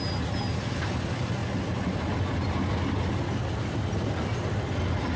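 Conrail diesel locomotive running steadily as it rolls in, a low even rumble. A string of short high tones, about three a second, stops under a second in.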